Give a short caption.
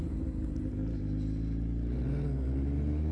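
Suzuki sport motorcycle engine accelerating hard.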